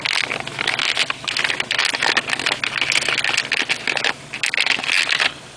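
Metallised anti-static plastic bag crinkling in the hands, irregular crackles as a circuit board is slid out of it.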